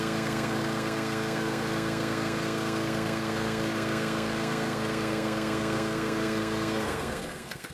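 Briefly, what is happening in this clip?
Walk-behind rotary lawn mower's small single-cylinder engine running steadily.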